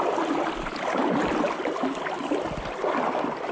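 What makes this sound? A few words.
water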